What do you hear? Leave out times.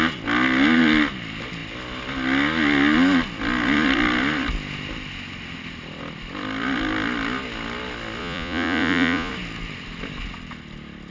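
Dirt bike engine heard from on the bike, revving up and down in repeated climbs in pitch as the rider works the throttle and gears.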